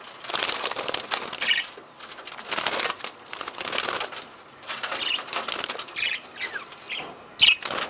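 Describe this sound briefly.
A flock of budgerigars flapping their wings in repeated short flurries, with chirps in between.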